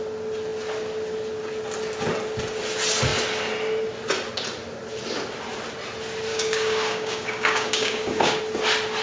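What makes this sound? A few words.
deer skinning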